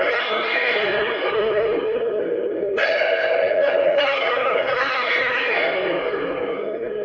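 Kremlin Spasskaya Tower clock chimes ringing in the New Year: a run of bell strokes, each ringing on and slowly fading, with a fresh loud set of strokes about three seconds in.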